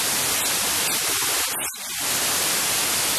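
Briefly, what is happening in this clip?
Steady static hiss across the whole range.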